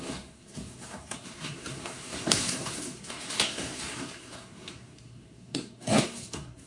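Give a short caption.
Cardboard shipping box being cut open with a utility knife and its flaps handled: an irregular run of scrapes, rustles and knocks of cardboard.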